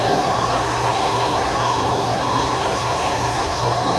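Electric heat gun running steadily on a low setting, a rush of blowing air with a faint steady whine, warming a rubber deck pad to activate its adhesive.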